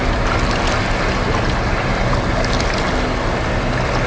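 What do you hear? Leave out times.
Outboard motor pushing a small pontoon floathouse across open river water, a steady drone that slowly grows louder as the boat comes past.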